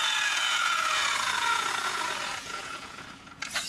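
Makita circular saw running with no load and coasting down after the trigger is released. The motor and blade whine slides steadily lower and fades away, on a test spin to check a newly fitted blade for wobble. Two short knocks come near the end.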